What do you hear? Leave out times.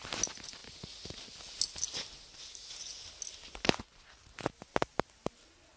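Scattered light clicks, taps and rustling of kittens scampering and scuffling on a hard tiled floor.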